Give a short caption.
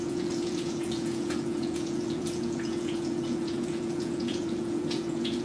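Small, irregular wet clicks and ticks of food being handled in a bowl of chili sauce as Sichuan peppercorns are tipped in. A steady low hum runs underneath.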